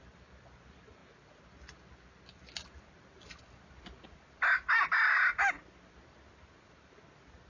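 Red junglefowl rooster crowing once, a short broken crow of about a second, about halfway through.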